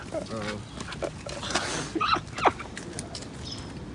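A dog begging for a bite of fruit, making short snuffling sounds and a couple of quick high whines a little past halfway.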